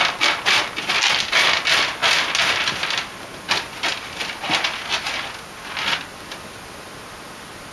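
Ragdoll cat pawing and scratching at the litter in a covered litter box: a run of quick, gritty scrapes, about two or three a second, that stops about six seconds in.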